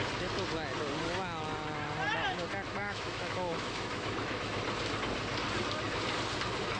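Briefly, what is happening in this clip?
Tilting-drum concrete mixer running steadily, its motor and turning drum making a continuous loud churning drone.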